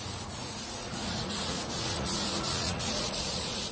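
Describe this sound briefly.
Gravity-feed air spray gun hissing steadily as UV clear coat is sprayed onto a sanded headlight lens.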